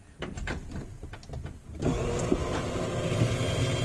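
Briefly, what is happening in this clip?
Rustling and a few light knocks as an appliance cord is handled.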